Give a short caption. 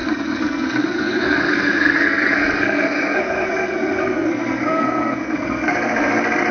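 1/16-scale Tamiya Jagdpanther radio-controlled tank running as it drives over dirt and gravel, a steady mechanical engine-and-drive sound whose pitch shifts up and down several times as it manoeuvres.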